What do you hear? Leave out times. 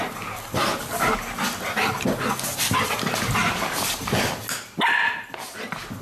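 A puppy and an older dog play-fighting.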